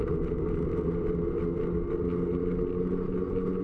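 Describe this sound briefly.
Snowmobile engine running on the move.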